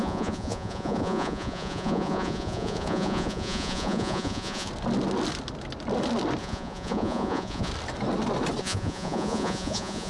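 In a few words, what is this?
rain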